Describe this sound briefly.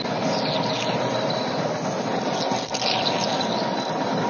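Metal lathe running while a large twist drill bores into a spinning metal workpiece, the cut flooded with cutting oil.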